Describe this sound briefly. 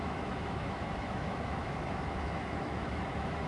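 A pair of EMD GP40 diesel locomotives passing close by, their engines running with a steady, even drone.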